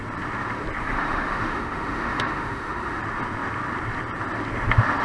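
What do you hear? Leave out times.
Riding noise of a mountain bike descending a dirt singletrack, picked up by the rider's action camera: a steady rush of wind and trail rumble, with a few sharp knocks from bumps.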